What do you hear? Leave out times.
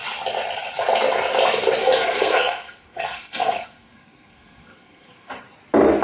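Water poured in a steady stream into a Thermomix's stainless-steel mixing bowl through the lid opening, filling it to 400 g.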